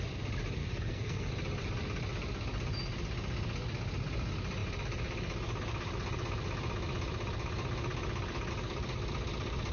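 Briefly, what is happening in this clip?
Steady rumble of idling and slow-moving engines in a congested road traffic jam, heard from a scooter riding among the cars.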